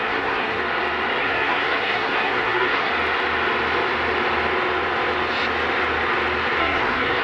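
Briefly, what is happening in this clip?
Southern Pacific SD40T-2 diesel-electric locomotives, turbocharged EMD 16-cylinder engines, working hard up a steep grade: a loud, steady heavy engine drone with a high steady whine over it.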